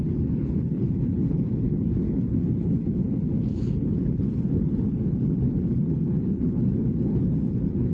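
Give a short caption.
Jet airliner cabin noise in flight: a steady, loud, deep rumble of engines and rushing air heard from a window seat.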